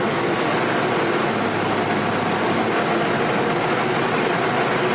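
1945 GMC DUKW amphibious truck's straight-six engine running steadily under load, heard from inside the open cab as it is under way afloat: a loud, even drone with a constant low hum.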